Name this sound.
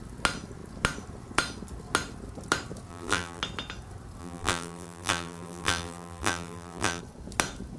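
hammer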